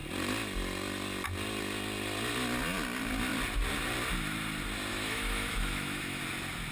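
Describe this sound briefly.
Single-cylinder four-stroke KTM motocross bike engine run hard on a dirt track, revving up and dropping back again and again with the gear changes and throttle. Wind rushes over the microphone in places, and there are a few sharp knocks over bumps.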